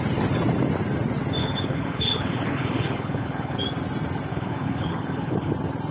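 Steady rumble of wind and road noise from a moving vehicle, with its engine running under it.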